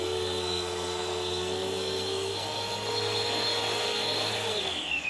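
Bissell CleanView Swivel Pet Rewind upright vacuum cleaner running steadily with a high whine, then switched off about four and a half seconds in, its motor falling in pitch as it winds down.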